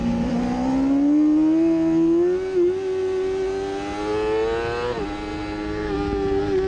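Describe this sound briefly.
2017 Yamaha YZF-R6's 600 cc inline-four engine at racing revs, heard from on the bike: the pitch dips and climbs several times as the throttle opens and closes, with sudden steps in pitch at gear shifts, over steady wind rush.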